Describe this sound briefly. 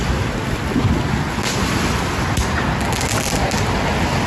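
Fireworks going off.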